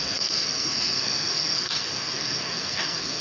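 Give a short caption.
Steady chorus of insects in vegetation, a shrill held high-pitched tone in two bands.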